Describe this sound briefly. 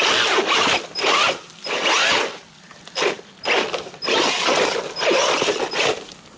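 Brushless RC car on a 3S LiPo, its motor and gears whining in stop-start bursts of throttle as it climbs over rocks and gravel.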